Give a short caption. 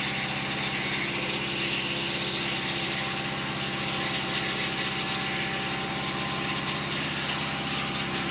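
Mobile Dimension sawmill's engine running steadily at an even speed.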